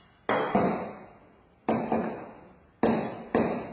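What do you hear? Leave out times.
Metal milk pitcher knocked against the counter again and again.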